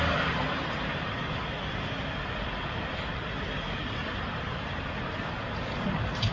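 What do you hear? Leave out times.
City street traffic.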